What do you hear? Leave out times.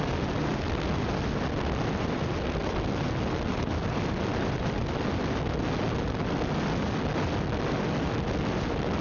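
Onboard sound of a radio-controlled propeller plane in high-speed flight: a steady rush of wind over the camera's microphone mixed with the propeller and motor drone.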